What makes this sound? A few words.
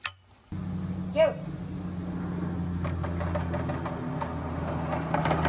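rolling balls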